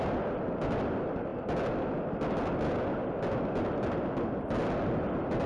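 Fireworks display going off overhead: a continuous barrage of overlapping bangs and crackle, with sharp shell bursts about once or twice a second.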